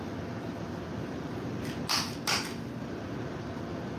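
Two sharp clicks about half a second apart, a little past the middle, over faint room hiss.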